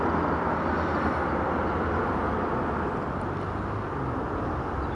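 Steady rushing of a river flowing over shingle, with a faint low hum underneath.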